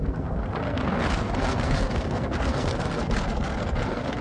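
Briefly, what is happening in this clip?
Strong wind buffeting the microphone over a steady low rumble from a moving vehicle.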